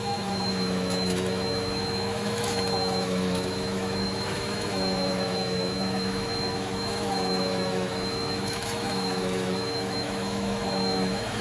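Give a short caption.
Upright bagless vacuum cleaner running steadily over carpet with a high whine.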